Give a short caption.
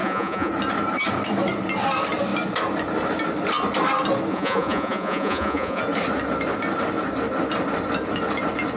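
Workshop machinery running steadily: a continuous mechanical noise with a steady whine and a lower hum, and scattered sharp clicks and knocks.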